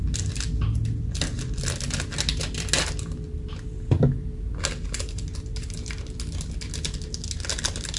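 Crinkling and tearing of a snack chip's packaging being opened by hand, a run of small irregular crackles.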